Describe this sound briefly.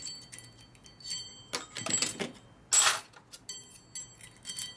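Small loose steel transmission parts clinking and rattling as they are picked through in a parts tray, with brief high ringing from the struck metal pieces.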